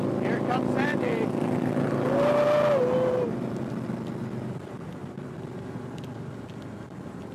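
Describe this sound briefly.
Harley-Davidson touring motorcycle V-twin engines running at highway cruising speed, with wind rushing over the microphone.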